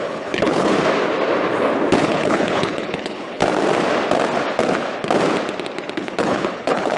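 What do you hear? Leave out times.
Fireworks display: aerial shells and multi-shot bursts going off in rapid succession, many sharp bangs over a continuous crackling hiss.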